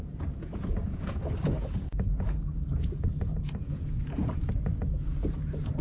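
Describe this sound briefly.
Wind buffeting the microphone over the rumble of choppy water against a boat's hull, with scattered light clicks and taps.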